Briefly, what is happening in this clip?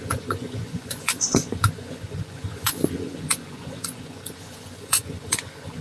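Chopped mango pieces tipped from a plastic bowl into a stainless-steel mixer-grinder jar: scattered, irregular clicks and soft knocks as the pieces drop against the steel and the bowl touches the jar.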